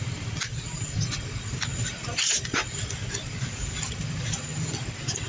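Scissors snipping old leaves off a potted tomato plant: a few short, sharp clicks, the loudest cluster a little before the middle, with faint handling of the leaves between them, over a steady low hum.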